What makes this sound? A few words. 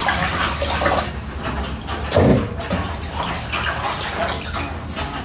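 water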